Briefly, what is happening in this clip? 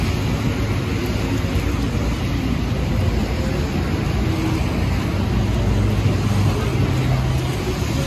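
Steady traffic noise of a busy city avenue: cars and buses passing on a wet, slushy road, with low engine hums coming and going.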